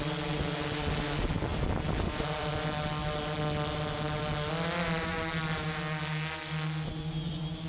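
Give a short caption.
Multirotor drone's motors and propellers buzzing steadily, with a high whine above them, heard from the drone itself.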